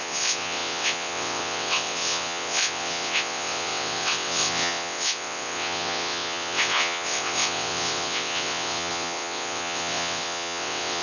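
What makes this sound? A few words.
clicks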